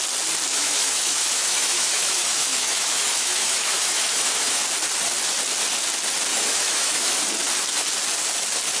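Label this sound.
rain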